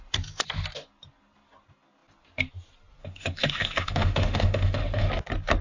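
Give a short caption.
A cardboard carton of whipping cream is opened with a few sharp clicks and crackles.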